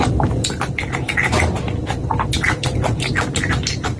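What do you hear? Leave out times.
Eating by hand: wet, sticky clicks of curry-coated fingers squeezing rice and a large piece of fatty pork belly in curry.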